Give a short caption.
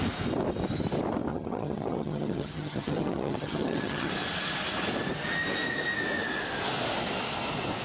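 Boeing 747 airliner passing low overhead on landing approach.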